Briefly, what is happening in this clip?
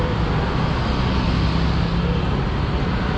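Steady din of passing road traffic.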